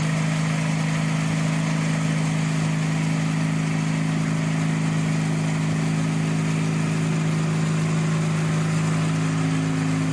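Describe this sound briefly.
The Sears Roper GT18 garden tractor's 18 hp Briggs & Stratton horizontal twin runs steadily under load, driving the shaft-driven front snowblower as it throws snow. The engine note shifts slightly in pitch a couple of times.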